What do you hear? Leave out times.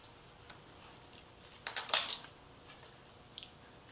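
Kittens' claws scratching and clicking on a sisal scratching post as they climb it.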